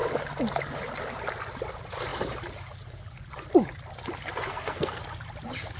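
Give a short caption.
Hands splashing and sloshing in a shallow, muddy stream as someone gropes under the water among rocks, over the steady sound of the flowing water.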